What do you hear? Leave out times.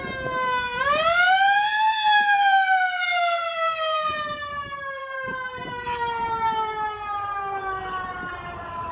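An emergency-vehicle siren wailing over and over.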